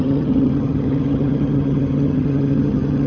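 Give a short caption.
Big backhoe's diesel engine running steadily.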